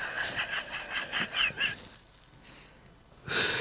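A man's soft, breathy laughter: a run of short exhaled pulses, about four a second, dying away after about two seconds, with a faint breath near the end.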